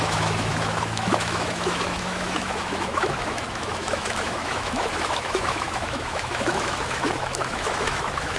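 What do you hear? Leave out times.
Small waves lapping and splashing against shoreline rocks, swelling and easing in irregular surges.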